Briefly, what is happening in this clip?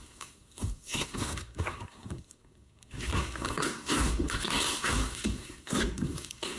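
Large mass of glossy slime, mixed with clay and glitter, being kneaded, squeezed and stretched by hand.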